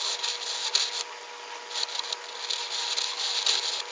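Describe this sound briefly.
Flex-nib pen scratching across paper in quick rhythmic strokes as it draws rows of small loops, with short pauses between runs. A faint steady hum lies underneath.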